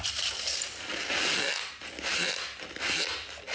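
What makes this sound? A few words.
frost eating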